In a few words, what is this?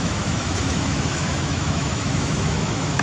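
ambient noise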